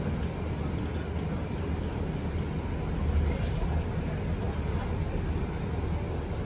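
Interior ride noise of a BCI Citirider 12 bus with a Cummins ISB 6.7 diesel as it drives slowly: a steady low engine drone with road and cabin noise, swelling slightly about three and a half seconds in.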